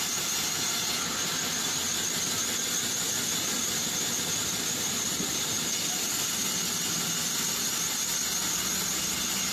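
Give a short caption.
Large vertical band saw ripping a date palm trunk lengthwise: a steady high-pitched whine from the running blade over the constant drone of the machine.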